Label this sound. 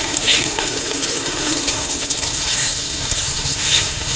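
ladle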